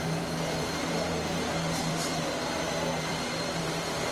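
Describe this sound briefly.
Textile factory machinery with fabric rollers running: a steady, loud mechanical hum with a constant low drone and faint high whines.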